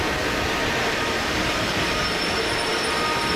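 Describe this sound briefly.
JR Central 313 series and 211 series electric multiple-unit local train pulling into the platform and braking to a stop.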